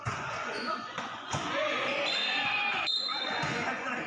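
Volleyball bouncing on a concrete court floor three times, with people shouting and talking around it.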